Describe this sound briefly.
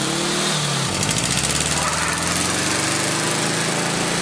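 Car engine pulling through the gears, its pitch rising in long sweeps and falling back at each change, over road noise.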